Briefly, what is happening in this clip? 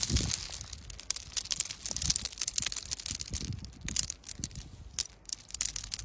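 Coarse quartz gravel being dug into and handled by hand: pebbles clattering and clicking against one another, with three longer rushes of stones sliding and pouring.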